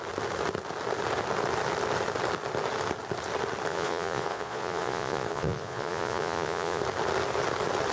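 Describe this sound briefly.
Steady rain falling and splashing on a wet asphalt street and concrete sidewalk.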